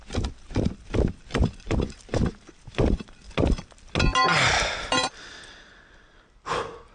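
Footsteps on hard, rocky ground, about two a second, then a brief rattling scrape about three and a half seconds in, and one more single thud a couple of seconds later.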